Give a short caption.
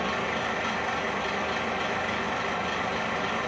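Metal lathe running steadily as its cutting tool turns down the worn end of a steel roller shaft, machining it to take a sleeve.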